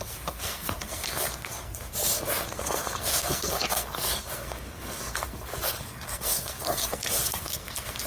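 Six-week-old livestock guardian dog puppies moving about, making an irregular run of soft scratches, clicks and rustles.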